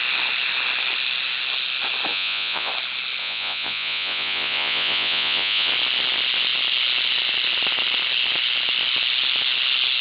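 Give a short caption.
Arizona black rattlesnake (Crotalus cerberus) rattling: a steady high buzz.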